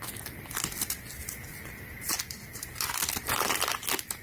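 Thin clear plastic jewellery bag crinkling in several short bursts as a hoop earring is worked out of it.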